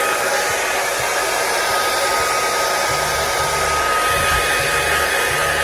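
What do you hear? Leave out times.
Hand-held hair dryer running steadily while blowing on damp hair: a constant rush of air with a thin, steady whine on top.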